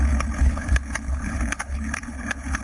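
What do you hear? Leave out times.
Wind buffeting the microphone of a camera on a moving mountain bike, a steady low rumble, with frequent knocks and rattles as the bike's tyres run over a bumpy dirt trail.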